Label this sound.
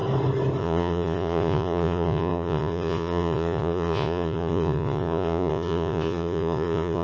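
boat engine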